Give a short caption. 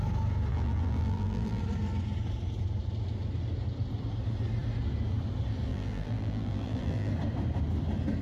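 Norfolk Southern double-stack intermodal freight train passing at speed close by.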